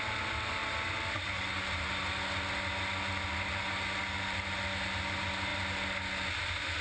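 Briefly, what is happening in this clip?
Formula Mazda race car's two-rotor Mazda rotary engine at racing speed, heard from an onboard camera.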